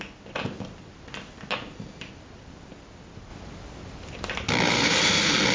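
A few light clicks and taps, then about three-quarters of the way in a corded electric drill starts suddenly and runs steadily, boring into drywall to make the hole for a plastic wall anchor.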